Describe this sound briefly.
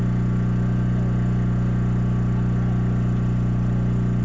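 Small gasoline generator engine running at a constant speed, a steady drone that does not change, with a few light clicks and knocks from the boat deck.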